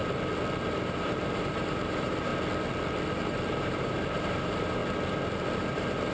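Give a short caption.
Guimbal Cabri G2 helicopter running steadily, its Lycoming four-cylinder piston engine and rotor system making a constant drone with a steady high whine over it.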